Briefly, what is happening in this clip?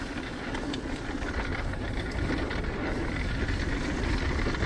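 Mountain bike riding fast down a dirt singletrack: a steady rush of tyres rolling over dirt and leaf litter, with frequent knocks and rattles from the bike over bumps and wind buffeting on the microphone.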